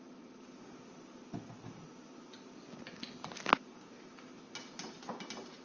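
Scattered knocks and clicks of a glass olive-oil bottle, a spoon and a plastic zip-top bag being handled on a kitchen countertop, over a steady low hum. There is a dull knock about one and a half seconds in, then a sharp click just before four seconds, the loudest sound, and a few lighter clicks after it.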